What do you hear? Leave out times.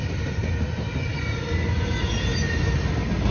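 Double-stack intermodal container freight train rolling past close by: a steady low rumble of steel wheels on the rails, with a thin, steady high ringing tone running over it.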